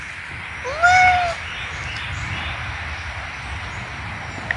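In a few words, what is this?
cat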